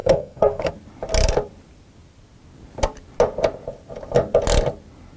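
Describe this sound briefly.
Socket-wrench ratchet clicking in a dozen or so short bursts of rapid clicks with brief pauses between, as the 10 mm bolts holding a washer's motor stator are tightened down.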